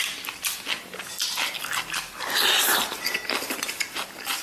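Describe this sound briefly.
Close-up mouth sounds of eating rice and bok choy.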